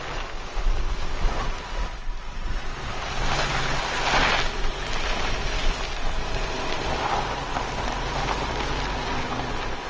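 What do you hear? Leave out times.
Jeep crawling down a steep off-camber dirt trail, its engine and tyres heard under heavy wind noise on the microphone.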